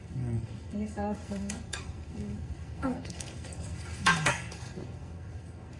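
Steel serving spoon scraping and clinking against a stainless steel pan and steel plates while food is dished out. Two sharp metallic clinks about four seconds in are the loudest, and soft voices murmur in the background.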